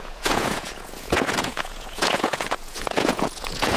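Footsteps crunching in snow, roughly one step a second.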